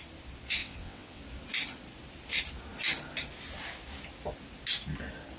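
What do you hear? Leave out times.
Grooming scissors snipping through a Yorkshire Terrier's hair.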